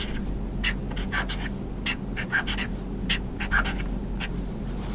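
Writing by hand on paper: a string of short, irregular, faint scratching strokes.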